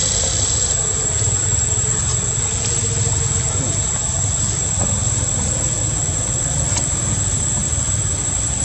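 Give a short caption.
Steady high-pitched chorus of buzzing insects over a low rumble.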